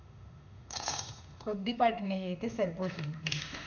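Mostly a woman speaking, with two short hissing noises: one about a second in and one near the end.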